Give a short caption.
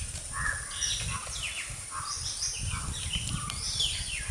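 Several wild birds calling with many short, quick chirps and calls.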